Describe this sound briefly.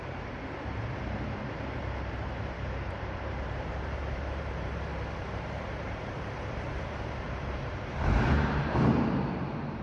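Diesel engine of a big American-style semi truck running with a steady low rumble as it creeps forward.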